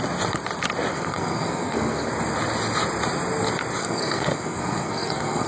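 Scattered knocks, clicks and rubs from a hand fumbling with the recording device right at the microphone, over a steady background hiss.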